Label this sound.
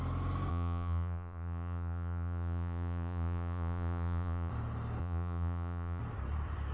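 motorcycle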